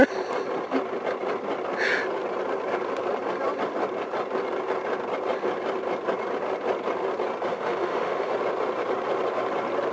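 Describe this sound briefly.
A boat motor runs with a steady hum.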